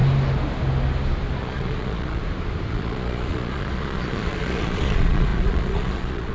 Bird sound, Traffic sound, Small market, Under the bridge